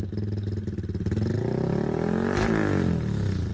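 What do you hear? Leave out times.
Yamaha LC135 single-cylinder four-stroke engine, bored out to 63 mm with a 28 mm manifold, breathing through an SCK M3 aftermarket exhaust.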